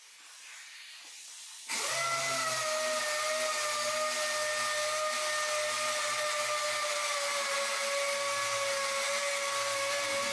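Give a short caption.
Air-powered DA (dual-action) sander with a soft backing pad and 400-grit paper, sanding filler primer on a van's steel side panel.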